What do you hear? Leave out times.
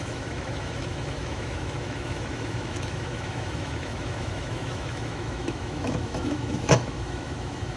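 Steady noise of pork cooking in an uncovered stainless steel pot.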